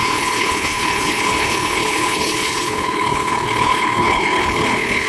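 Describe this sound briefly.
A machine comes on suddenly with a hiss.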